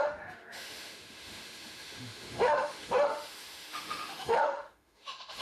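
Dog barking: five short, sharp barks, one right at the start and four more in uneven spacing across the middle and near the end.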